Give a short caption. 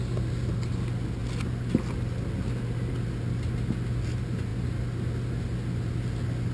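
A steady low hum with scattered faint clicks and crinkles as a hand squeezes glue out of a plastic bag along a wall crack close to the camera.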